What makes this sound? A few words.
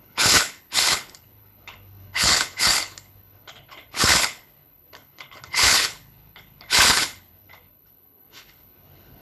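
impact wrench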